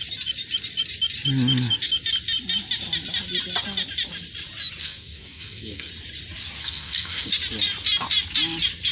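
Crickets and other insects calling: a steady high-pitched trill throughout, with rapid pulsing chirps near the start and again over the second half. Faint voices murmur now and then.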